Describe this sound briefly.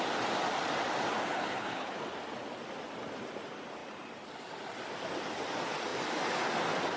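Small waves breaking and washing up a pebble-strewn sand beach.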